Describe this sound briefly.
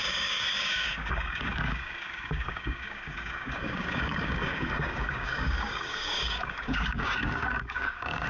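Underwater sound of a scuba diver breathing through a regulator.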